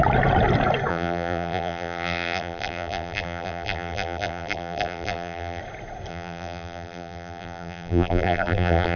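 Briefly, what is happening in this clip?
A scuba regulator's exhaust underwater.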